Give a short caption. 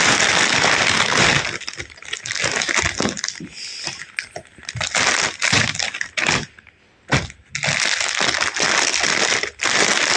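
Paper mailer and clear plastic garment bags crinkling and rustling as they are opened and handled, in irregular bursts with short pauses.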